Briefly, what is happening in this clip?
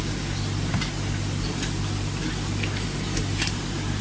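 A steady low machine hum runs throughout, with a few light clicks and rustles of a spoon and croissants being handled.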